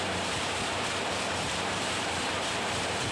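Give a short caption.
Automatic wire nail making machine running at speed: a dense, steady mechanical clatter over a low hum.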